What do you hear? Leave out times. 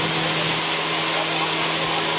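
A boat's motor running steadily while under way: a constant low hum beneath a loud, even rush of noise.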